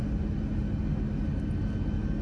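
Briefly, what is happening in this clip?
Airliner cabin noise during descent: a steady drone of jet engines and airflow with a constant low hum, heard from inside the cabin.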